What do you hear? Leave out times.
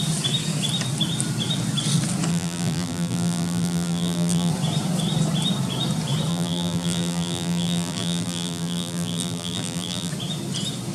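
Outdoor ambience.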